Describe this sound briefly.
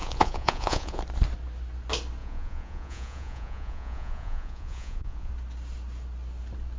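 Trading-card packaging being handled and torn open.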